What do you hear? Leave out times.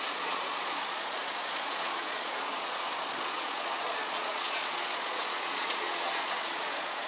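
Torrential tropical rain pouring down steadily, a dense, even hiss of heavy rainfall.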